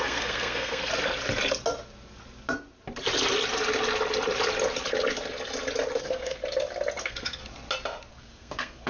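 Tea poured in a stream from a stainless steel saucepan into plastic pitchers: one pour, a short pause about two seconds in, then a second, longer pour that tapers off near the end.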